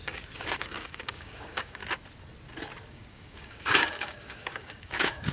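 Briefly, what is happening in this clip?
Woven bamboo fish traps being handled and fitted together on dry grass: faint, irregular rustling and crackling, with a few sharper scrapes.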